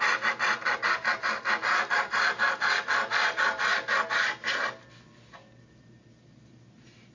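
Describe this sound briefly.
Diamond hone paddle rubbed along the steel blade edge of a guillotine paper cutter to sharpen it: a few separate scrapes and knocks first.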